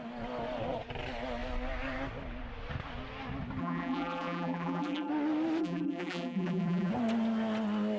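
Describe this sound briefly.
Open-cockpit sports prototype race car accelerating hard up a hill climb. The engine note rises and drops sharply again and again as it shifts up through the gears.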